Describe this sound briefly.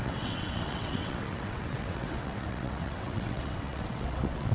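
Steady outdoor city street noise with a low traffic hum.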